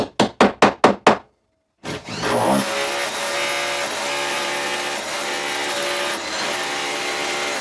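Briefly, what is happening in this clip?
Corded power drill at work fixing a wall shelf.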